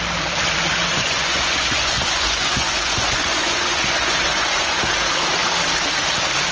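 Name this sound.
creek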